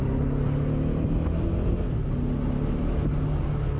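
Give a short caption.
Bajaj Dominar 400's single-cylinder engine running under way.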